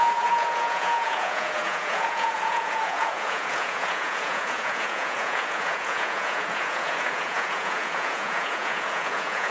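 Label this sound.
applause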